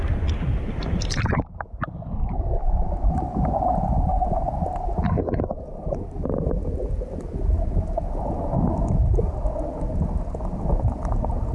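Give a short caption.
Water sloshing and splashing against a camera at the sea surface.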